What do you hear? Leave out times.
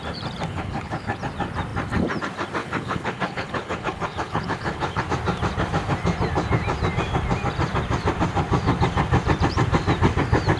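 GWR 2800-class 2-8-0 steam locomotive No. 2807 working a train of coaches.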